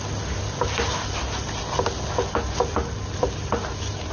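Silicone spatula stirring a thick coconut modak mixture with ghee in a non-stick pan: soft, irregular taps and scrapes against the pan, over a faint sizzle.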